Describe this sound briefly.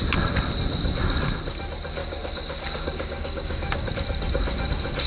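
Dense, steady, high-pitched insect chorus in tropical bushland.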